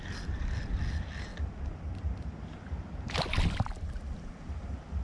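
Spinning fishing reel being cranked, a steady whine pulsing with each turn of the handle, about three times a second, stopping about a second in. About three seconds in, a short splash at the water's surface. Wind rumbles on the microphone throughout.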